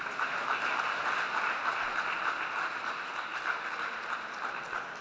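Audience applauding: dense clapping that comes in suddenly and slowly tapers off near the end.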